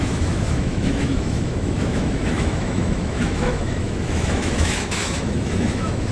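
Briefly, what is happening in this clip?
Intermodal container freight train rolling past, its wagon wheels running with a steady rumble and clattering over the rail joints.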